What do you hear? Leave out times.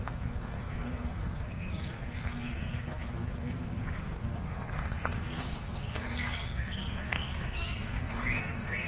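Village outdoor ambience: a steady high-pitched insect drone runs throughout, with scattered short bird chirps.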